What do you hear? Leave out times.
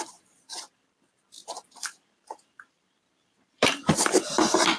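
Wooden puzzle pieces knocking, clicking and sliding against a wooden puzzle board as they are fitted into place, in scattered bursts of light clatter.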